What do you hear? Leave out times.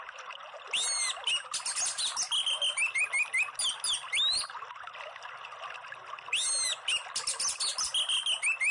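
Orange-headed thrush singing over a steady sound of running water.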